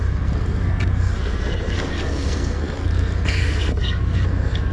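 Loud steady low rumble of wind buffeting the microphone on an open boat at sea, with a short burst of hiss about three and a half seconds in.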